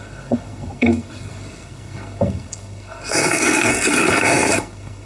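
Glass noodles slurped up off chopsticks, a noisy slurp lasting about a second and a half, with a short break partway through, a little past halfway in. A few light clicks come before it.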